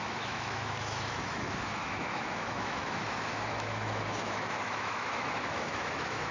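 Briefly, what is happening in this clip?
Road traffic noise: a steady wash of passing vehicles, with low engine hum swelling and fading several times.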